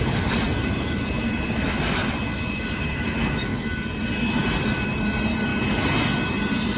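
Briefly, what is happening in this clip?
Union Pacific double-stack intermodal container cars passing over a grade crossing: a loud, steady rumble of steel wheels on rail, with faint steady high tones above it.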